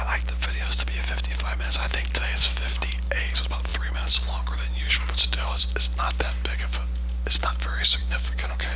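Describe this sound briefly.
A person's voice, faint and whispery, coming in short broken stretches throughout, over a steady low electrical hum.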